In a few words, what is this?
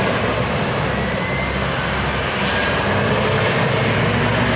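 engine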